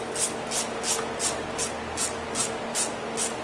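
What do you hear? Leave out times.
Hand ratchet wrench swung back and forth to undo the bolt holding a hose down in a 2009 Honda Civic's engine bay.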